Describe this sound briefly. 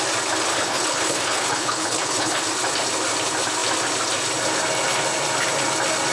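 A few light clicks.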